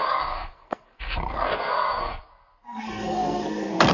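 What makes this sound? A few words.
doorbell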